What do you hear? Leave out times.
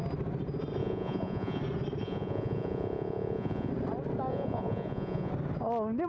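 Motorcycle engines running steadily at low speed as a group of riders moves off together, with voices in the background.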